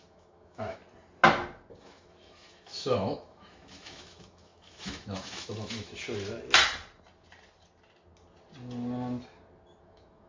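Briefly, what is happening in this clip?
Hands handling a plastic baseboard-heater thermostat and its wires at a wall electrical box: scattered clicks, rattles and scrapes of plastic and wire.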